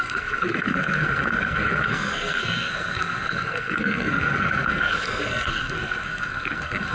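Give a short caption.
Scuba regulator breathing heard underwater.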